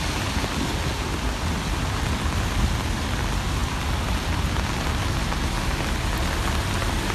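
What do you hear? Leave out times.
Heavy rain falling in a steady, dense hiss, with a low rumble underneath.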